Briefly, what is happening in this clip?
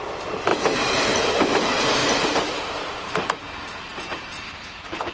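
Level-crossing electric bell ringing in steady, rapid strikes.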